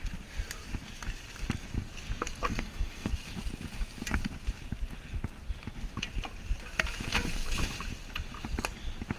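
Mountain bike riding down a leaf-covered dirt trail: tyres rolling over dry leaves and dirt, with frequent sharp clicks and knocks as the bike rattles over bumps, over a steady low rumble.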